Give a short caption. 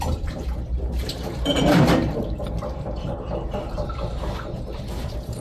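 Tap water running and splashing into a small stainless-steel sink as hands wash at it.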